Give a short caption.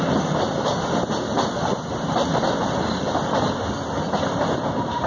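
Train running, its rumble broken by clicks of wheels over rail joints.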